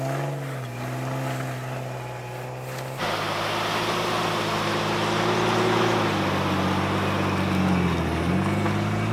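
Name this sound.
vehicle engine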